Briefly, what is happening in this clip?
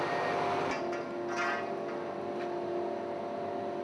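Steady machinery drone of container cranes working cargo on a ship.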